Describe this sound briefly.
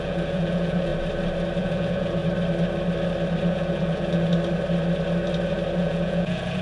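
Heavy tow truck diesel engines running steadily at raised speed to drive the winches as they drag a crashed dump truck off a ditch bank.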